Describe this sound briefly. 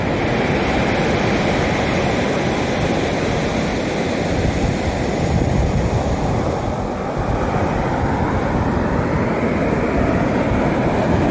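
Ocean surf breaking and washing up a sandy beach, with wind buffeting the microphone.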